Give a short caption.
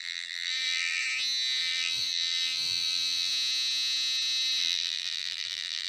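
Cicada singing.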